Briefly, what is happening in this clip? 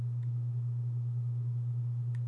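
A steady low hum.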